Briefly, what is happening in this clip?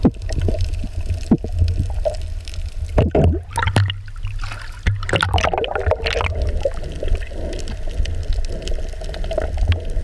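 Water gurgling and sloshing around a camera held underwater, muffled with a constant low rumble and scattered knocks.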